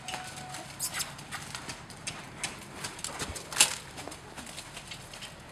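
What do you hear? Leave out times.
A horse's hooves trotting on sandy arena footing: a run of soft, quick hoofbeats.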